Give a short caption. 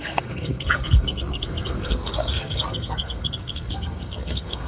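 Duckling peeping.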